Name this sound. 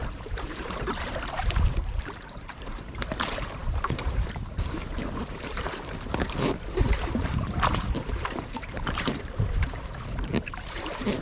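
paddle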